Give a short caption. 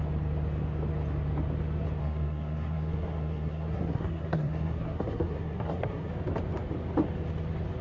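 A truck engine running steadily at low speed on a rough dirt road, with scattered knocks and rattles from the vehicle and its load.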